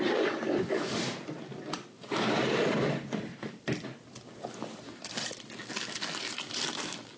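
Hands rummaging in a backpack pouch, with a long rustle two to three seconds in, then a clear plastic bag crinkling in the hand with a run of sharp crackles toward the end.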